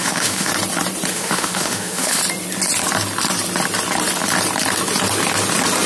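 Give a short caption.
Spoon stirring thick fermented rice batter in a plastic bowl, a continuous run of soft wet clicks and scrapes as the food colour is mixed in.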